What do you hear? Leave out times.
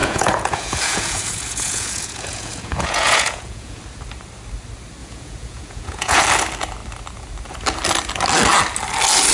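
Zippers on small vinyl coin purses and pouches being pulled open, a series of short rasping zips with pauses between them.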